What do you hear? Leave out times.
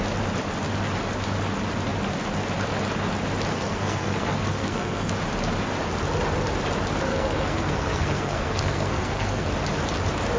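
Steady rain falling, an even hiss of drops on surfaces.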